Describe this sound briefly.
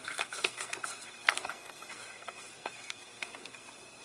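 Light, irregular clicks, taps and rustles of hands handling plastic model parts while routing a thin wire and tube through a plastic dashboard.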